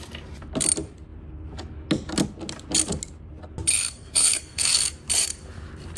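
Nuts being fitted onto the terminal studs of a Ford C-Max battery module, about ten short metallic clicks at uneven intervals, thickest in the second half.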